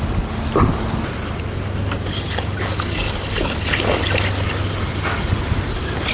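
Water pouring in a thin stream from a large plastic water can into a steel pot, with a light knock about half a second in. Insects chirp steadily in the background, about two chirps a second.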